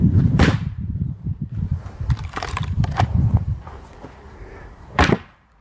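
Axe chopping firewood on a wooden chopping block: two sharp chops about four and a half seconds apart, with lighter knocks and clatter of wood in between.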